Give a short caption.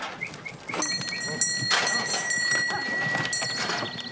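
A herd of goats crowding out of a pen: hooves knocking and trampling on dirt, with short bleats.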